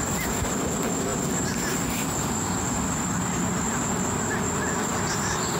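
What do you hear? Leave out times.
Outdoor ambience on a sunny golf course.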